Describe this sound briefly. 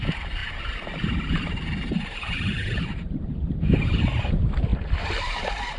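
Wind buffeting the microphone while water laps against the canoe hull.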